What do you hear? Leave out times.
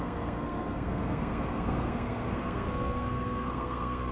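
Kawasaki Ninja 300 parallel-twin engine running at a steady cruising pace, its pitch holding almost level, under a constant rush of wind and road noise.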